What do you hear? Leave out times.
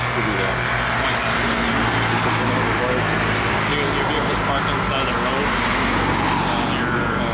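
Cars passing by on the road, their engine and tyre noise swelling and fading.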